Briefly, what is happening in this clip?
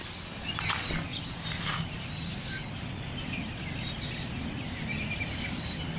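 Many wild birds calling and chirping at once in winter woodland, a scattered chorus of short calls.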